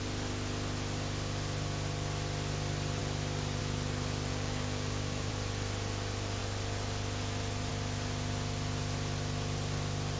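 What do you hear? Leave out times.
Steady electrical mains hum with a constant hiss, unchanging throughout; the choir in the picture is not heard.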